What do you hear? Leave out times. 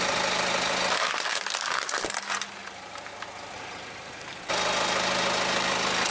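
Plastic toys cracking and snapping as a car's tyre rolls over them, in three separate bouts of crunching, over the steady hum of the car's idling engine.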